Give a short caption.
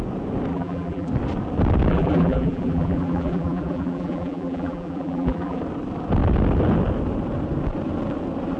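Old wartime film soundtrack of anti-aircraft gunfire and explosions during an air raid: four sudden heavy blasts with continuous rumbling between them.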